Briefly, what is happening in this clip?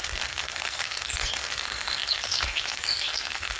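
Small birds chirping faintly at intervals, over a low rumble and scattered faint ticks.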